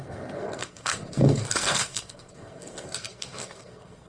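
A Topps Star Wars trading-card pack's foil wrapper being torn open and handled, with a few faint short rips and crackles. The clearest come about a second in and again between one and a half and two seconds.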